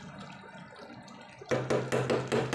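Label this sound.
simmering curry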